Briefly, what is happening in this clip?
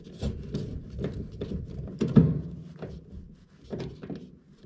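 Scraping, clicking and rustling of hands and tools working on wiring inside an air handler's control compartment.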